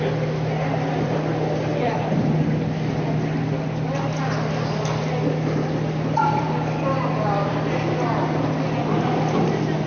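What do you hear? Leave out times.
Indoor pool hall ambience: a steady low hum under indistinct background voices and chatter.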